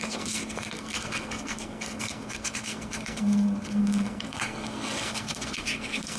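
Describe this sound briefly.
Plastic opening card scraping and ticking as it is worked along the edge of a phone's glass back cover, cutting through the adhesive: faint, irregular scratches over a steady low hum.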